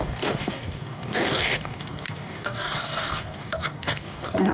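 Scraping and clicking from a safety rope, harness and a metal strip being handled on a shingled roof, with a short vocal sound near the end.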